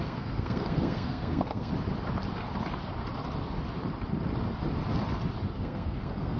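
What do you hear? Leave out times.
Wind buffeting the microphone of a handlebar-mounted GoPro Hero 2 on a moving bicycle: a loud, steady, low rumble.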